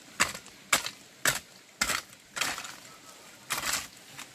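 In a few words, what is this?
knocking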